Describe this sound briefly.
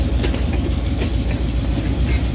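Morristown & Erie diesel locomotive No. 23 and its passenger coaches rolling past close by.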